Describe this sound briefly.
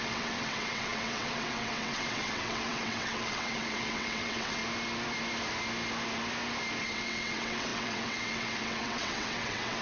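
Engine and hydraulics of a rail-mounted railroad tie-replacement machine running steadily, with a steady hum and a higher whine.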